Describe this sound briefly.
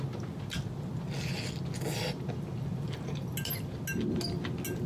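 Chewing of sautéed cabbage and smoked turkey.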